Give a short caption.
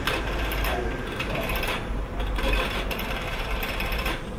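Rotary-dial telephone being dialled: the finger wheel is turned and spins back with a rapid mechanical clicking, several digits in a row.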